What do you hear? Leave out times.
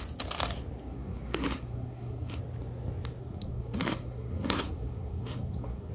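A pretzel rod being bitten and chewed close to the microphone.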